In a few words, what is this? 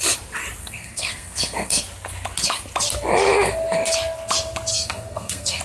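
toddler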